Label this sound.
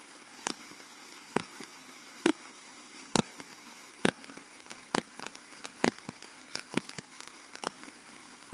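clicks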